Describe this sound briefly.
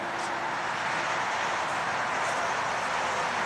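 Twin-engine widebody airliner's jet engines during its landing rollout, a steady loud noise with a faint hum in it.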